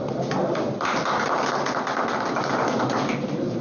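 Murmur of a crowd of voices, then a burst of hand clapping from a group of people starting about a second in and fading after about two seconds, at a lamp lighting.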